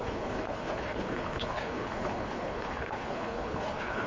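Steady rush of heavy thunderstorm rain, with a few faint ticks scattered through it.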